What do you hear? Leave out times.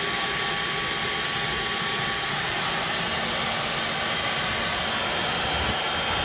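1990 Isuzu Impulse XS's four-cylinder engine running steadily, heard from underneath by the exhaust as a steady hiss and rumble with a faint whine.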